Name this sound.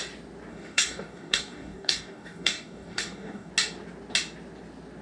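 clicking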